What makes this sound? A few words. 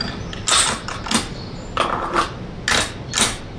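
clicks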